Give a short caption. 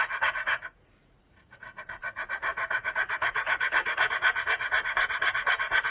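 Small file rasping back and forth on the edge of a plastic enclosure in quick, even strokes, cutting a channel for a cable to pass through.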